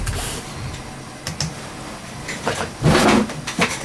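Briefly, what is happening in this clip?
Typing on a computer keyboard in several short bursts of key clicks.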